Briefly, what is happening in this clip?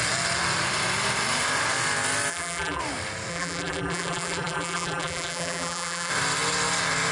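Engines of several demolition derby stock cars running hard and revving together, their pitches rising and falling as the cars accelerate and ram each other.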